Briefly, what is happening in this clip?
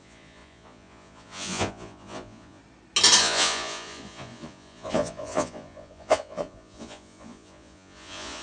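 Metal bakeware handled on a kitchen counter and at the oven.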